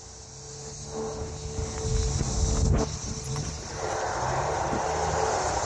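Steady high insect chorus of crickets, with rustling and handling noise as someone moves across grass, and one sharp thump about three seconds in.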